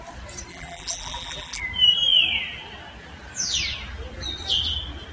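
Wild birds calling: several short chirps and whistles, two of them sliding steeply down in pitch, the loudest between about one and a half and three and a half seconds in.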